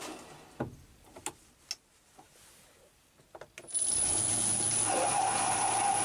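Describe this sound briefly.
Metal clicks and knocks as a brass part is set in a mini lathe's four-jaw chuck and the chuck key is worked.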